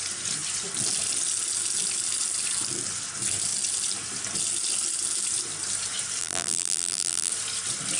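Kitchen tap running full into a stainless steel sink while a cloth is rinsed in the stream, the splashing changing as the cloth is moved in and out of the water.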